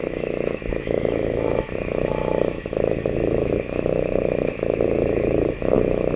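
Domestic cat purring: a steady rumble of fast pulses that swells and dips about once a second.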